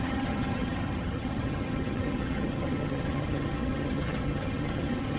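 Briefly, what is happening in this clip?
Sailboat's engine running steadily under way, a constant drone with a deep rumble beneath it.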